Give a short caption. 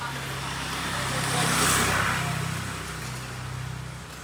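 A motor scooter approaching and passing close by with its engine running.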